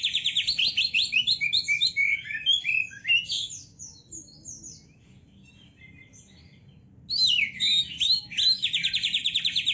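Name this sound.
magpie-robin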